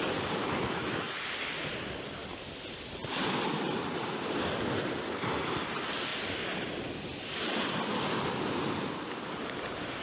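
Surf breaking and washing up the shore, surging about every four seconds.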